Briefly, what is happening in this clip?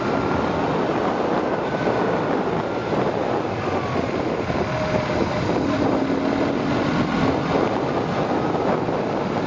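Motorcycle on the move: steady wind rush over the microphone, with the engine's note faintly rising and falling underneath as the bike takes the curves.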